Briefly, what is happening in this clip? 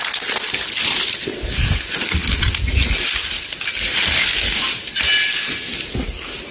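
Dry, dead asparagus ferns crackling and rustling as they are pulled up by hand, with irregular sharp snaps of brittle stems breaking.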